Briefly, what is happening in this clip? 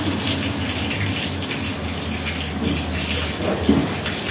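Water splashing over a steady rush of running water.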